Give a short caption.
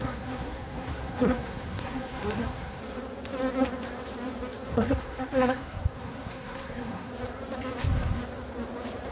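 Honeybees buzzing as a steady hum at an open hive.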